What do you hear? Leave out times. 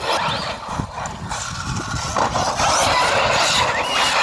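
Arrma Kraton RC car running on concrete: a faint motor whine over rough rolling noise.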